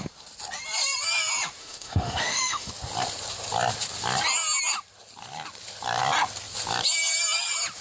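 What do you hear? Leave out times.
A small hog squealing, high and shrill, in a rapid string of repeated squeals while catch dogs hold it.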